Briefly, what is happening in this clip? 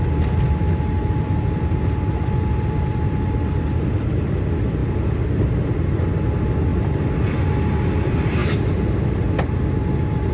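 Cabin sound of a Boeing 787-8's GE GEnx engines at takeoff thrust through liftoff and initial climb: a steady deep roar with a constant whine over it, easing slightly as the aircraft climbs.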